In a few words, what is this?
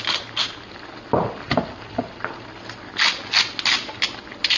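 spice grinder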